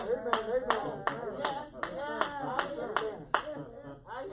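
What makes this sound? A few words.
hand clapping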